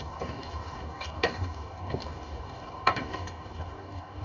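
Wooden spoon stirring potatoes and peas in a metal pot, knocking and scraping against the pot several times, over a steady low sizzle of the food cooking.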